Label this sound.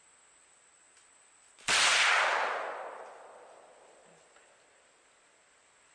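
rifle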